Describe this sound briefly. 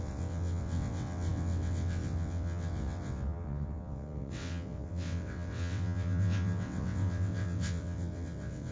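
Garlic cloves being grated on a fine rasp grater against a plastic cutting board: a continuous high scraping rasp of repeated strokes, broken by short pauses. A few dull knocks come through.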